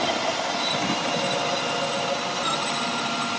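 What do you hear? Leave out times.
Electric trailer jack motor running steadily as it lifts the motorcycle-loaded carrier platform.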